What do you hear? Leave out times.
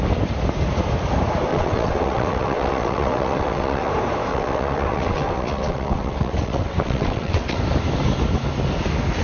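Passenger train running along the track, heard from an open carriage window: a steady rumble of wheels on rails.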